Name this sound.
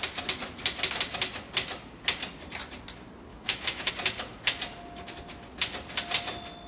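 keyboard typing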